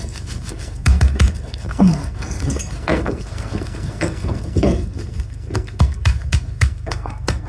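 A hand rubbing a wet newborn calf lying in straw bedding, massaging its chest to get it breathing: irregular rustling with scattered sharp clicks and a few soft thumps.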